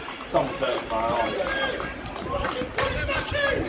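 Indistinct voices of people talking, the words not clear enough to make out.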